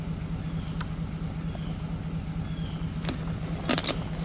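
Truck engine idling steadily with a low throbbing hum. A few sharp clicks and knocks sound in the second half, the loudest cluster about four seconds in.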